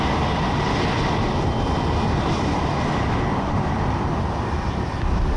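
F-22 Raptor's twin Pratt & Whitney F119 turbofan engines running at ground idle: a steady jet roar with a thin high whine.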